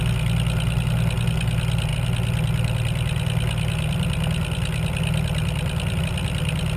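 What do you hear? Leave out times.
Racing hydroplane's engine running steadily at speed.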